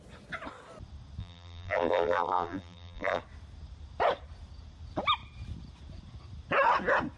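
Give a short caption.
A young German Shepherd barking.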